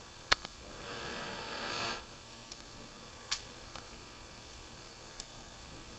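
A few soft computer-mouse clicks over a steady background hiss, with a short breathy rush about a second in.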